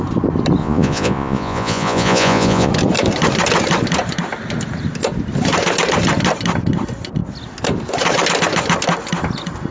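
Recoil pull starter, taken from a Predator 301, spinning over a Honda GX big-block engine with its spark plug out, pulled three times: each pull is a rapid run of clicks over a rattling whir. The engine is being cranked to check for spark.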